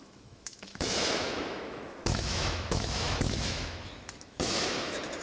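Aerial firework shells bursting in a quick series: about six sharp bangs, each trailed by a hiss that fades away.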